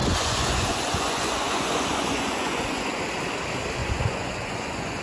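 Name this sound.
waterfall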